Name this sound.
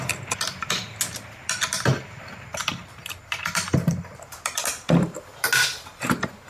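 wooden jig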